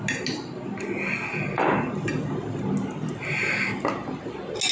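Light clicks and scrapes of a utensil against a glass cake plate as a slice of chocolate cake is cut and lifted out. There are two short scrapes, a sharper clink about one and a half seconds in, and a quick flurry of clicks near the end.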